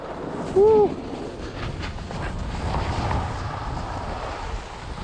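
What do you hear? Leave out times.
Wind buffeting the microphone of a skier's camera, with a steady low rumble, over the hiss of skis sliding on packed snow as the skier slows into a lift line.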